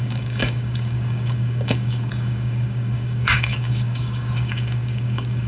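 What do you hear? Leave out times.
A small plastic toy being twisted and pried at by hand.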